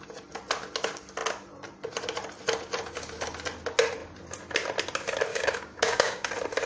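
Plastic hand-turned herb mill clicking and rattling as fresh parsley is ground, a rapid, irregular run of clicks.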